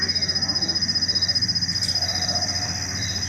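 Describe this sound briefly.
Chorus of night insects trilling steadily at a high pitch, with a fast, even pulse, and shorter notes repeating a little lower. A few faint clicks cut in.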